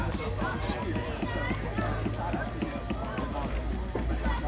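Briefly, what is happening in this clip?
Background voices of people talking, over a steady low hum.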